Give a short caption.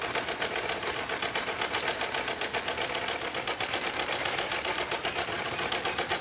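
Small rail speeder engines running steadily, with a fast, even ticking beat.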